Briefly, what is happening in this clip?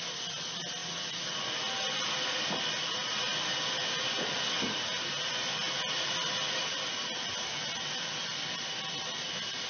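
Large sawmill band saw running steadily while a log is pushed through the blade by hand, the cut giving a constant, high hissing noise.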